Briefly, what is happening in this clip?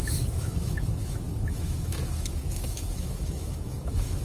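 Car-interior road noise: a steady low rumble of tyres and engine while driving.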